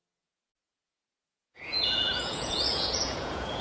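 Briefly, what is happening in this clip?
Birdsong on a background soundtrack.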